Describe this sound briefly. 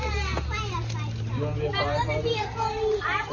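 A group of young children chattering and calling out together, many small voices overlapping, with a low steady hum underneath.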